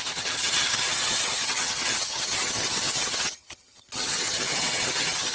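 Proxxon scroll saw running, its fine blade cutting thin plywood with a steady buzz and hiss. The sound drops out for about half a second a little after three seconds in.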